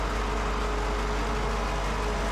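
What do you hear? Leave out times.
Universal U650 tractor's four-cylinder diesel engine running steadily under load while pulling a four-furrow plough, heard from inside the cab, with a constant whine over it.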